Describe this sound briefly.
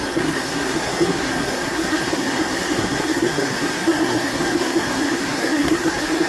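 Milling machine spindle running steadily as an end mill cuts into an aluminium block, with a steady motor hum.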